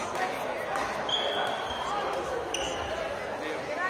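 Badminton rally in a reverberant gym: a few sharp racquet-on-shuttlecock hits, and sneakers squeaking twice on the hardwood floor as players move, over background voices from the surrounding courts.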